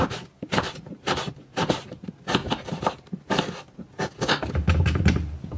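Kitchen knife slicing an apple into thin slices on a wooden cutting board: a run of short, sharp taps as the blade cuts through and hits the board, about three a second.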